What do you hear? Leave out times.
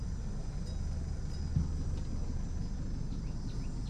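Kawasaki Ninja ZX-6R's inline-four engine idling with a steady low rumble through its Akrapovič exhaust, with faint high chirps over it.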